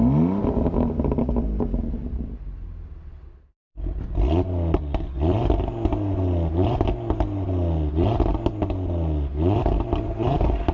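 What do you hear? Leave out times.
Sports car exhausts revved in turn, the Audi RS3's five-cylinder and the BMW M2 Competition's straight-six.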